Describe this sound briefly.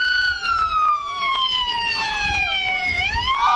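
Emergency vehicle siren wailing, its pitch climbing slowly.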